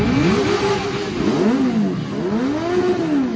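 Motorcycle engines revving in repeated throttle blips, each rising in pitch and falling back, with two or more engines overlapping near the start.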